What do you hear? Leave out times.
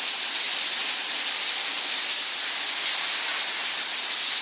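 Steady, loud rushing hiss of water spray and falling water, unbroken throughout.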